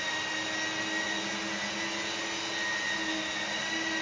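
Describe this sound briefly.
Steady whine of an electric motor running without a break, its pitch drifting slightly.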